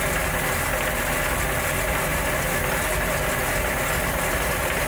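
Inboard boat engine running with its Paragon P44R marine transmission engaged in reverse: a steady mechanical drone with gear noise from the gearbox. The noise is the sign of the transmission's rear reduction gear teeth coming apart.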